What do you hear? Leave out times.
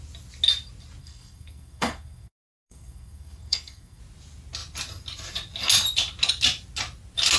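A eucalyptus wood blank squeezed in a hydraulic bottle-jack press, giving off irregular sharp clicks and small cracks as the load builds.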